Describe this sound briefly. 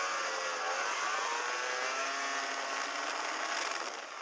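Snowmobile engine running hard under throttle, its pitch repeatedly rising and falling as the rider accelerates and eases off.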